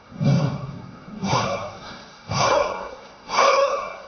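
A man's hard breaths blown straight into a microphone at floor level, pushing powdered pigment across the floor: four sharp rushes of breath about a second apart, each starting suddenly and tailing off.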